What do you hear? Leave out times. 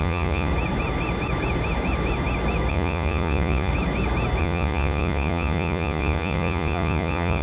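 Steady machine hum and whir of running laboratory chromatography equipment, with a faint high-pitched whine and an even, fast pulsing in the background.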